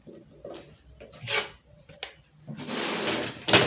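Brown pattern paper being handled: a few short scratches of a pen on the paper, then nearly a second of paper sliding and rustling, ending in a sharp knock.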